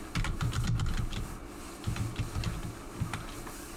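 Computer keyboard being typed on in irregular bursts of keystrokes, the busiest run about half a second to a second in and another around two to three seconds in.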